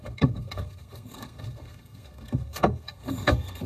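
Irregular metal knocks and clunks from a Citroën C4 rear suspension arm and its through-bolt being worked loose from a worn bush, the knocks bunching together in the last second and a half.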